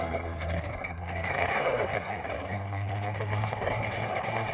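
Imex HG-P408 1/10-scale RC Humvee running on its simulated engine sound, a steady low drone. About two seconds in it rises in pitch and gets louder as the truck drives on.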